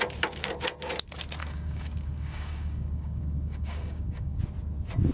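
Gloved hand rubbing and scraping over rusty metal: a quick run of scratches and clicks, then sparser ticks over a steady low hum. A low rumble starts near the end.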